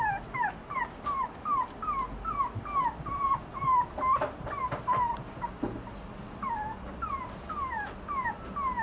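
Toy poodle puppy whimpering without a break: short, high, falling whines, about three a second. A few sharp clicks come around the middle.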